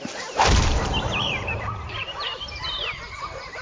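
A single gunshot about half a second in, with a rumbling echo that dies away over about a second and a half.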